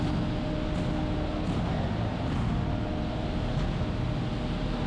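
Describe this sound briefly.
Gym noise: a steady low rumble with a hum that comes and goes, and scattered knocks and clanks throughout.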